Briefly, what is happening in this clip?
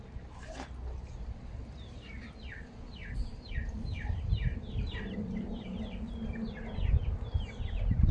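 Chickens clucking in long, quick runs.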